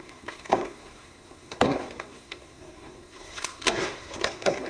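A few scattered light knocks and clicks, a cluster of them near the end.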